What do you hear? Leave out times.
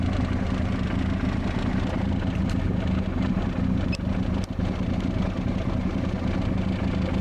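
Honda CBR900RR Fireblade's inline-four engine idling steadily.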